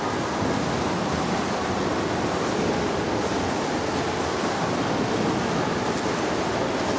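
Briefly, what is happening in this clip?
Continuous splashing of swimmers swimming butterfly in an indoor pool, heard as a steady rushing wash of water without distinct separate strokes.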